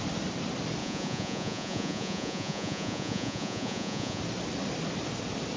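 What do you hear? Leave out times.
Waterfall running hard over a sandstone ledge and splashing into its plunge pool: a loud, steady rush of falling water.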